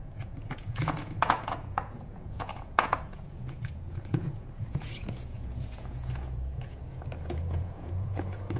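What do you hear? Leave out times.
Plastic swing-lid trash can being knocked about on a tile floor by a kitten playing in it: irregular clacks, knocks and scrapes of plastic.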